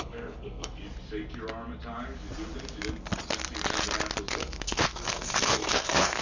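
A trading card pack wrapper being torn open and crinkled by hand: a dense crackling rustle full of sharp ticks that starts about halfway through and runs for about four seconds.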